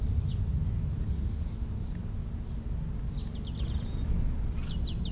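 A small songbird calling: a faint couple of high chirps near the start, then a quick run of short, high, falling notes about three and a half seconds in and a few more a second later, over a steady low rumble.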